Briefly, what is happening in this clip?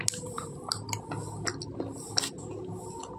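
A slate pencil being bitten and chewed, with dry, crisp crunches.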